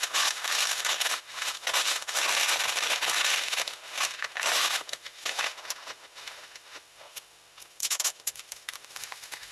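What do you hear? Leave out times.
Thin white wrapping sheet rustling and crinkling as it is folded and pressed around a box.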